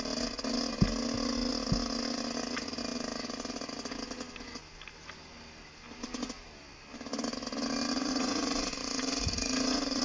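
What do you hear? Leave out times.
Dirt bike engine, ridden through a forest trail, revving up and easing off again and again as the throttle opens and closes, with a few sharp thumps from the bike hitting bumps.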